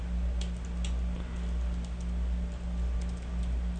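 Typing on a computer keyboard: sparse, irregular soft keystrokes while code is entered, over a steady low hum.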